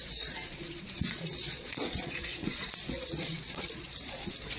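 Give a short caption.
Hands working a pipe cleaner around an artificial pine garland: light rustling and crinkling, with scattered small clicks throughout.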